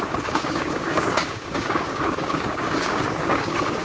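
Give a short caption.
Chesapeake & Ohio #1309, an articulated 2-6-6-2 Mallet steam locomotive, working hard under heavy smoke, heard from a car behind it: a steady mix of exhaust, wheel and rail noise.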